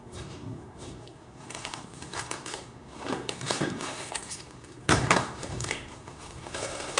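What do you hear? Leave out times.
Plastic cling film pulled from its roll and stretched over a glass bowl, crinkling and crackling.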